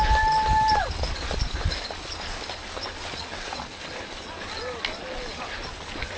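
A horn sounds once, a steady tone held for about a second: the race start signal. Runners' footsteps on grass and the camera-wearer's own stride follow, with a few voices.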